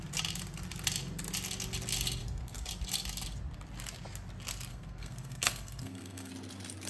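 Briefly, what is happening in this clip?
Small plastic bags crinkling while tiny nail charms click and tap against a clear plastic compartment box as they are sorted into it, in short scattered bursts.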